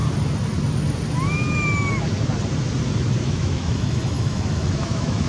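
Long-tailed macaque giving one short coo call, a clear whistle-like note that rises slightly then holds, about a second in, over a steady low hum.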